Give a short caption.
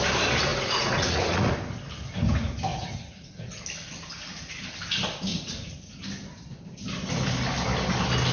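Dishes being washed by hand at a kitchen sink: tap water running in spells, with clinks of plates and bowls being rinsed and set down.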